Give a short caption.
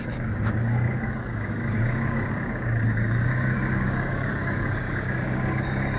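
Toyota van's engine running at low revs as the van manoeuvres slowly, a steady hum that swells and dips slightly.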